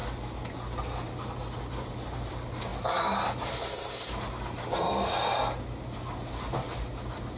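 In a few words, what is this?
toilet paper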